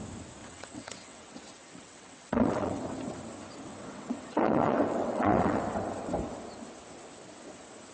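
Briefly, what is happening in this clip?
Distant artillery booms: four sudden blasts, each trailing off in a long rolling echo.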